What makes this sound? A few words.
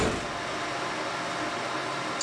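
machine lid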